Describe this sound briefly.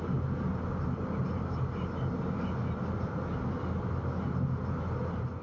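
Steady road noise inside a car cruising on a motorway at about 105–110 km/h, heard through the windscreen dashcam.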